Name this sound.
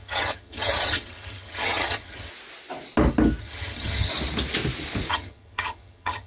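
spray can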